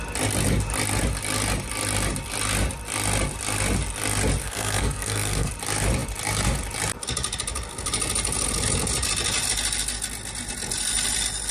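Wood lathe spinning a wooden baluster blank while a hand-held turning chisel cuts into it: a rhythmic scraping chatter, about three strokes a second. About six and a half seconds in it changes abruptly to a steadier, continuous cutting hiss.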